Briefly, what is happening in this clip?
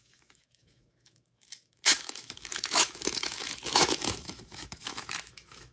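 Trading card pack wrapper being torn open and crinkled by hand.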